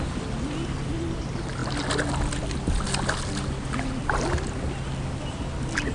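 A boat's motor humming steadily and low under open water, with a cluster of short splashing sounds around the middle as water slaps the hull.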